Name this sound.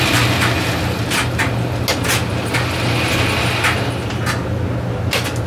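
model train motor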